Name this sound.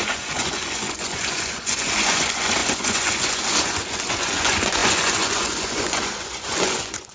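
tissue paper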